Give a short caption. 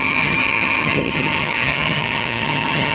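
Tupolev Tu-154's three rear-mounted jet engines running at low power as the airliner taxis: a steady rush with a high whine that rises slightly in pitch.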